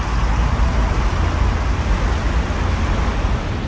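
Steady rushing of a shallow, rocky river, with a low rumble underneath that eases a little near the end.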